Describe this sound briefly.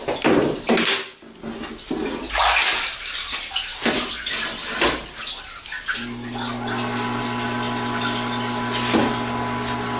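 Framed screens knocking and water sloshing as the screens are handled and dipped into a screen-printing reclaim tank.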